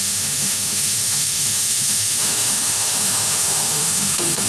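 Duck meat, lemongrass and chillies sizzling steadily in a non-stick frying pan as they are stir-fried and turned with wooden chopsticks. Two sharp clicks come near the end.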